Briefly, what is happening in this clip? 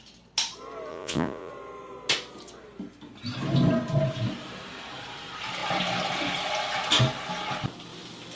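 Clicks and crackles of a toilet-paper roll being handled.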